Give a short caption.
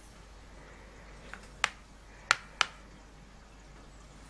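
Clicks and short rattles of a ludo-style board game being played: plastic playing pieces tapped down on the cardboard board and dice rolled on the table. About a dozen separate sounds.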